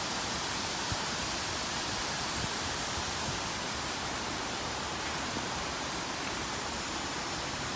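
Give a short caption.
Steady rushing of a waterfall: an even hiss of falling water that holds at one level throughout.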